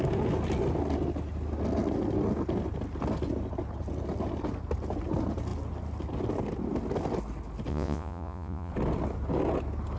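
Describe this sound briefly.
A 1999 Chevy Suburban's engine runs steadily while its straight plow blade pushes and scrapes snow, with irregular scraping surges and occasional knocks from the blade.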